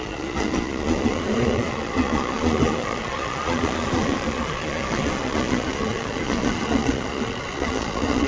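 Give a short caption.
JR East E233-3000 and E231 series electric commuter train accelerating out of the station as its cars roll past.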